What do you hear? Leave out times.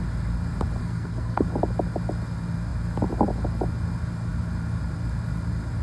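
Steady low background hum.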